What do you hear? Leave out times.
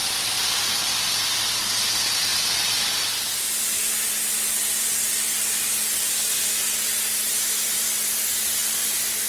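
Excavator-mounted diamond wheel saw cutting concrete under water spray: a loud, steady hissing grind over the hum of the machine's engine. The sound changes abruptly several times.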